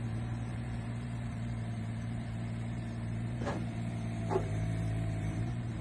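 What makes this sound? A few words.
excavator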